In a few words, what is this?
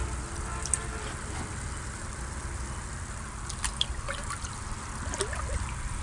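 water splashing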